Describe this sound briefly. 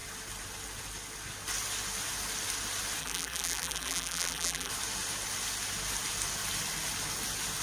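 Orek tempe with shrimp in sweet soy sauce sizzling in a non-stick wok, a steady hiss as the sauce cooks down into the tempe and tofu.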